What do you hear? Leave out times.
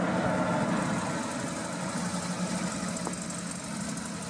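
John Deere 6215R tractor's six-cylinder diesel engine running steadily under way, with a hiss over the top.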